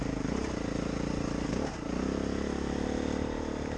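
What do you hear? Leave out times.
Off-road motorcycle engine running as it is ridden along a rough trail, the throttle rising and falling.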